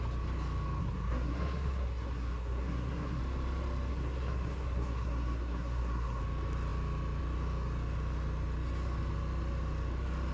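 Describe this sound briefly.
Polaris Sportsman ATV engine running steadily while riding.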